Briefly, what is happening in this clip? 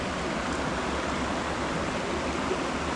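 Mountain stream water flowing steadily.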